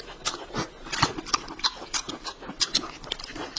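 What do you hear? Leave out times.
Close-miked eating sounds: chewing, smacking and small clicks of mouths and hands on thin pancake wraps rolled around meat, with a few brief muffled murmurs.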